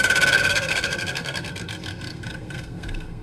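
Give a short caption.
Desktop PC fans, the new case fans and the air CPU cooler fan, spinning up at full speed on power-on: a loud rushing whir with a high steady whine.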